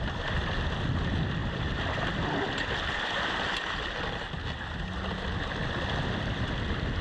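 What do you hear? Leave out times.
Wind buffeting the microphone in a steady rumble, over the hiss of water rushing past the hull of a small sailboat running downwind.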